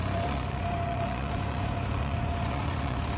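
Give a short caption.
Swaraj 963 FE tractor's diesel engine running steadily while pulling a plough through a field, with a steady whine over the engine rumble.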